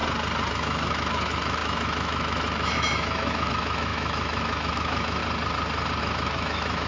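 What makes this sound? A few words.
engine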